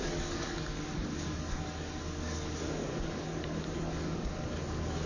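Wind rushing over an action camera's microphone with skis scraping over packed snow during a downhill run, a steady low rumble with one brief knock about three seconds in.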